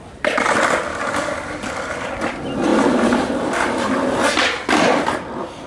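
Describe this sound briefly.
Skateboard wheels rolling over asphalt close to the microphone, a sustained rough rumble, broken by a few sharp clacks of the board striking the ground.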